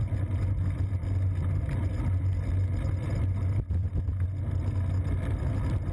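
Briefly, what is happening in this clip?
Loud, steady low rumble of wind and road vibration picked up by a GoPro Hero 2 mounted on a bicycle's seat post, riding on a wet paved path, with a few faint knocks.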